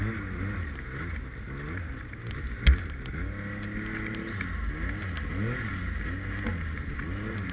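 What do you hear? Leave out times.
Snowmobile engine running under load through deep snow, its pitch rising and falling again and again as the throttle is opened and eased off.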